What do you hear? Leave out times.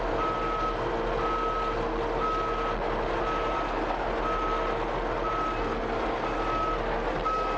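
Skid steer loader running steadily while reversing.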